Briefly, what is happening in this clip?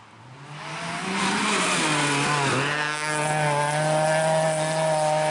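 Three rally cars, one after another, driving hard past on a gravel stage: engines held at high revs with pitch dips at gear changes and lifts, over a hiss of tyres on loose gravel. Each pass is cut off suddenly.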